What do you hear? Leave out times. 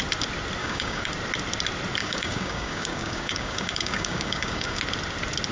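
Snapping shrimp crackling underwater on a coral reef: irregular sharp clicks over a steady hiss.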